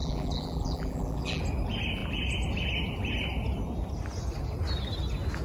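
Songbirds singing, with short high notes throughout and one bird repeating a clear note about four times in a row about one and a half seconds in, over a steady low background rumble.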